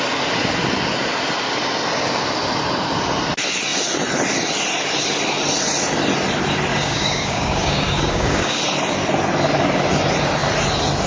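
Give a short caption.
AH-64E Apache attack helicopters' twin turboshaft engines and four-blade rotors running close by as they hover and fly low.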